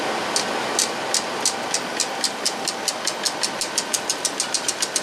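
Cinemeccanica Victoria 8 35mm projector mechanism clicking regularly, the clicks speeding up from about two to about six a second, over a steady background hum.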